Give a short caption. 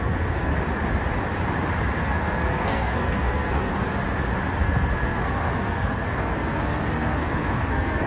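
An approaching BNSF locomotive rumbles steadily in the distance.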